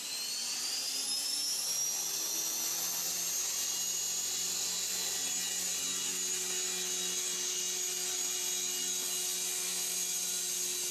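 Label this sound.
RC helicopter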